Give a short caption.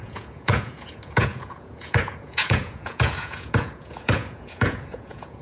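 Basketball dribbled on a concrete driveway.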